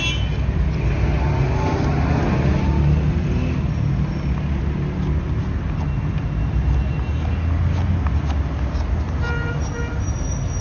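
Steady road traffic noise, a low rumble, with a short horn toot at the start and a brief high tone about nine and a half seconds in.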